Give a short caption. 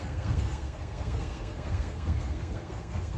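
Loud, steady low rumble of a city bus's engine and running gear, heard from inside the cabin.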